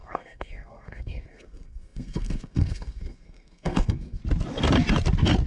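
Hushed whispering between hunters, broken by a few sharp clicks and rustles of handling.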